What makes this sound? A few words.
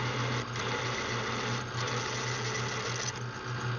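drill press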